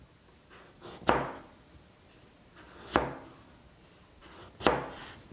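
Kitchen knife cutting through burdock root three times, about two seconds apart, each cut ending in a sharp knock as the blade hits the cutting board.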